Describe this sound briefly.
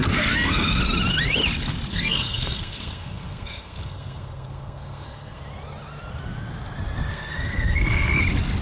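Arrma Outcast 4S BLX RC stunt truck's brushless motor and drivetrain whining, rising in pitch with each burst of throttle, again and again.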